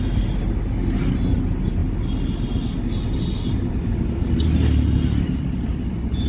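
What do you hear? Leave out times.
A car driving along a winding road, heard from inside.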